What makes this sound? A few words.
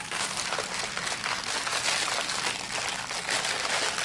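plastic wrapper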